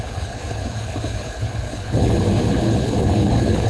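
Pot of spiced coconut milk heating on a stove, with a steady low hum under it. About two seconds in, the sound cuts to a louder, steady noise of the milk simmering at the boil.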